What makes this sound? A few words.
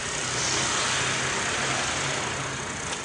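vehicle engine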